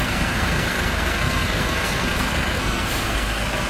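Bus engine running with a steady low rumble, heard from inside the passenger cabin.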